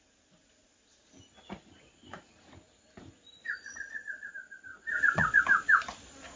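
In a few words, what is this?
mortar and pestle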